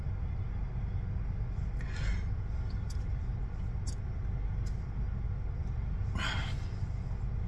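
Steady low rumble inside a car, with a man sniffling twice while crying, about two seconds in and again near the end, and a few faint clicks between them.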